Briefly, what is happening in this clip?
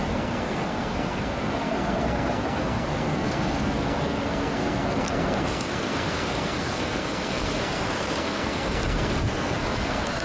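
Steady rushing noise of the Ebro in flood, its muddy water swirling past a stone bridge pier.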